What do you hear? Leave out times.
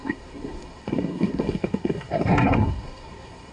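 Hands bending stiff stainless steel wire around a garden hose on a hand-made clamp tool: scattered small clicks and scrapes of wire on metal and hose.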